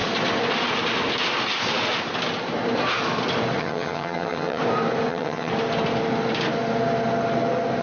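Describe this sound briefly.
Guardrail roll forming machine running, its galvanized steel strip passing through the forming rollers.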